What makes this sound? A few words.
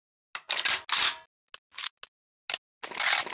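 machine gun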